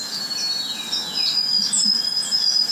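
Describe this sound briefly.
Small birds chirping and calling: many short, high chirps and quick downward-sliding notes, with a few brief whistled notes held on one pitch.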